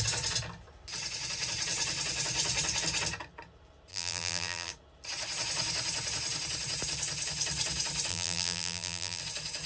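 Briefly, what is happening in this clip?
Gouge cutting the face of a spinning sycamore platter on a wood lathe: a steady rasping cut over a low hum, broken by a few short gaps.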